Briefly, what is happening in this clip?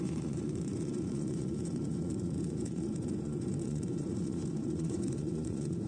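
Steady roar of a Boeing 737-900ER's CFM56-7B jet engines and the airflow, heard inside the cabin in flight, with a faint steady whine above it.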